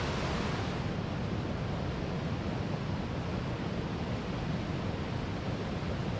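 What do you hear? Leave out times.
River water pouring over a weir in a loud, steady rush.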